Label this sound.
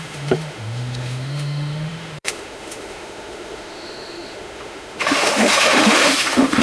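water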